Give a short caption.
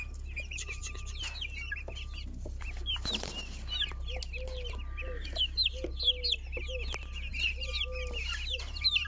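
Chicks and ducklings peeping continuously in a dense stream of short, high chirps, with hens clucking and a few knocks from handling.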